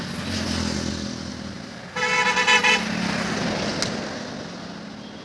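Road traffic with a vehicle engine running and a vehicle horn honking once, about one and a half seconds in, for just under a second.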